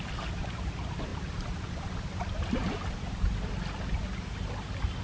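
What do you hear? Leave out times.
Shallow river water sloshing and splashing as an Asian elephant wades slowly through it, over a steady low rumble.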